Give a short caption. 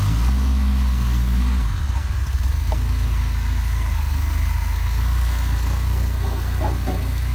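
Replica Jeep Willys engine idling roughly.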